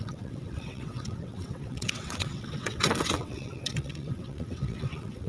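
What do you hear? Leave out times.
Light clicks and ticks of fishing line, hook and sinker being handled on a bamboo deck.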